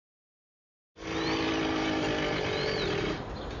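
A small motor scooter's engine running with a steady, even hum. It starts suddenly about a second in and drops away near the end, with two short high chirps over it.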